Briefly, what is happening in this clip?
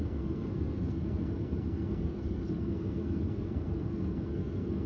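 Boeing 737-800's CFM56-7B jet engines running, heard from inside the passenger cabin as a steady rumble with a constant low hum.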